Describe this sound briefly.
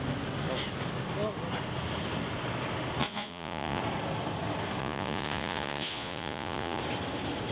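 Indistinct chatter of a group of people outdoors.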